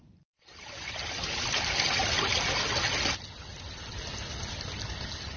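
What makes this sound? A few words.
frying food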